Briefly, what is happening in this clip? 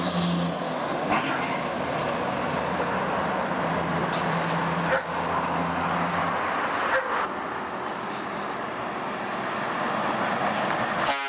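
Scania V8 truck engines with loud Tsagas aftermarket exhausts running and driving past, a steady loud exhaust note in several back-to-back clips that change abruptly where they are cut together.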